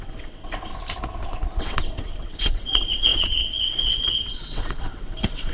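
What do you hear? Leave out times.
Forest birds singing.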